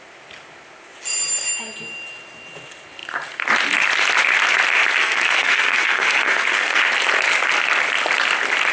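A small bell rings once and fades over about a second and a half, then an audience breaks into applause about three and a half seconds in that carries on steadily.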